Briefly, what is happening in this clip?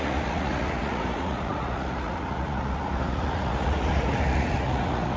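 City road traffic.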